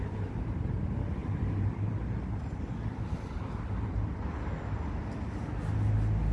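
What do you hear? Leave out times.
Steady low rumble of an SUV engine and street traffic as a fire department Chevrolet Tahoe command vehicle rolls slowly out of a station bay.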